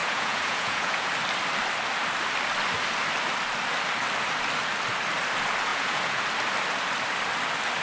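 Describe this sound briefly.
Mountain river in winter flowing: a steady, even rush of running water with no breaks or changes.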